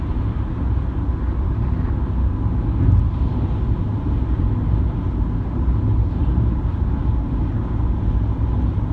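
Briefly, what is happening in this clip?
Car cruising at motorway speed heard from inside the cabin: a steady low rumble of tyre and engine noise, with a faint thin steady hum above it.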